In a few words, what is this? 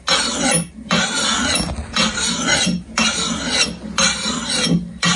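sharpening stone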